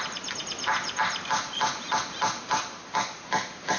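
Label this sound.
hammer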